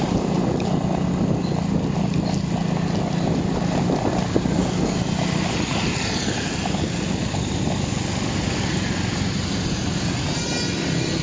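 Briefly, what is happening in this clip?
A motor vehicle's engine running steadily with a constant low hum, under heavy road and wind rumble, heard on the move.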